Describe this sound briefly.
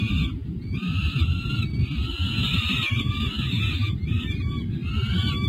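Peregrine falcon nestlings begging to be fed.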